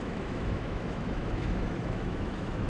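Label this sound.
traffic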